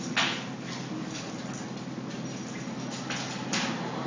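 Two small dogs play-fighting on a hardwood floor, with scuffling and short noisy bursts about half a second in and again near the end, over a low steady hum.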